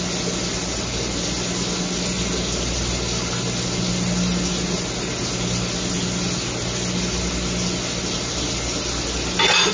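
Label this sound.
room tone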